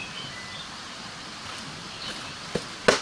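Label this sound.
impact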